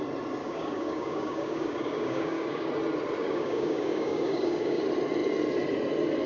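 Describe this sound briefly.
Radio-controlled scale model truck with a tipper trailer driving up and passing close, giving a steady engine-like drone that grows louder as it nears.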